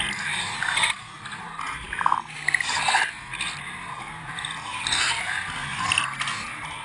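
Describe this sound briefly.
Choppy water slapping, splashing and gurgling against the side of a canoe hull and a waterproof camera housing at the waterline, in irregular bursts.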